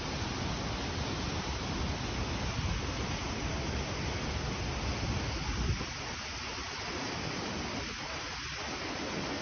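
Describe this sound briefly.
Waterfall and rushing mountain torrent making a steady, loud roar with a deep low rumble, easing slightly a couple of times.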